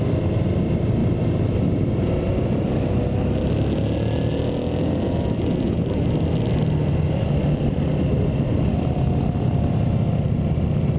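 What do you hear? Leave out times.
Harley-Davidson V-twin motorcycle engine running at road speed on a climbing road, its pitch drifting gently up and down with the throttle, over a steady rush of wind.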